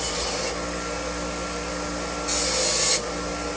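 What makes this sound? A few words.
rust scrubbing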